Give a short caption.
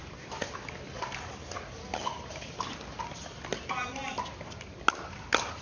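Pickleball paddles hitting plastic balls.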